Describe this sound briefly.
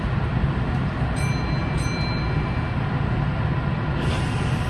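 Kintetsu 9020 series electric train heard from the driving cab: a steady low rumble while it stands at the platform.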